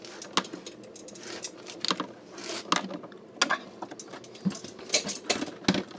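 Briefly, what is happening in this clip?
Irregular metallic clicks, taps and scrapes from hands working on the mechanism of a vintage Zenith record changer while trying to press a retaining clip into place.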